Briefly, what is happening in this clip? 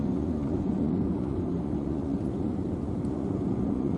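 Steady low mechanical drone of harbourside machinery and engines.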